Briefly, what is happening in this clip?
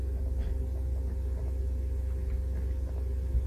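Steady low electrical hum and rumble, with a few faint scattered ticks.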